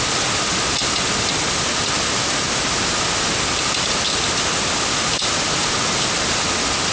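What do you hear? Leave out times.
Scattered light clicks and taps from hands handling a USB microphone and a steel tape measure, about a dozen in all.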